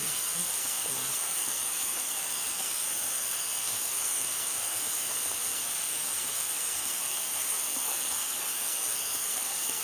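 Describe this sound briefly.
Steady hiss of background recording noise, with faint scratching of a pen writing on paper.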